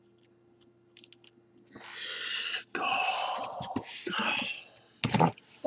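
Cardboard case box handled and shifted on the table: a rustling, scraping noise that starts about one and a half seconds in after a near-silent start and goes on with short breaks.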